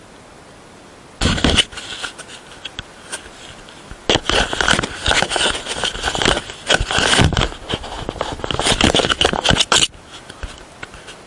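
Plastic wrappers of Parle-G biscuit packets crinkling and crackling as they are handled close to the microphone. The sound starts about one and a half seconds in and is dense and irregular, louder in the second half, and stops near the end.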